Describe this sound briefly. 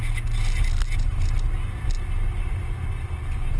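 A Mazda Miata on the move: steady engine and road noise under a heavy low wind rumble on the microphone.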